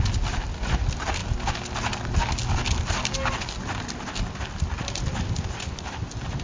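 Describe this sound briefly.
Holsteiner horse trotting on soft arena footing.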